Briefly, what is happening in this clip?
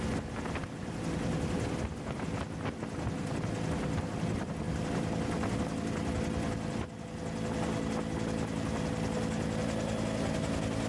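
Bell UH-1 "Huey" helicopter in flight, heard from inside its open cabin: the rotor and turbine engine run steadily and loudly, with a set of steady hum tones under a rushing noise, and wind buffets the microphone.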